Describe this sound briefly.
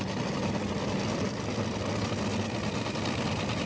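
Supercharged nitromethane drag-racing V8 running very loud and rough.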